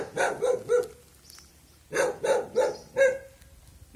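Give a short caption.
An animal calling in repeated bouts, each a quick run of several short calls.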